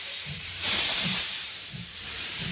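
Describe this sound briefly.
Tobu C11 325 steam locomotive slowly pulling its train out, with loud bursts of escaping steam hiss.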